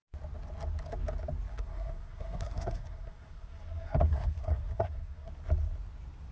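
A squirrel climbing onto a seed-filled feeder tray, its claws scrabbling with scattered clicks and a few knocks, the loudest about four seconds in, over a low rumble.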